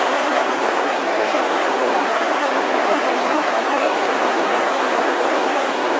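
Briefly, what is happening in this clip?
Ocean surf breaking on a sandy beach: a steady, even rush of water noise.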